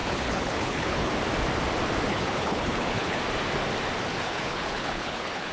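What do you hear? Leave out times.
Sea surf breaking offshore and washing up a flat sandy beach.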